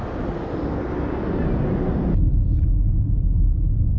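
Roadside traffic noise with cars passing. About two-thirds of the way in it cuts off suddenly to the low, steady rumble of a car cabin on the move.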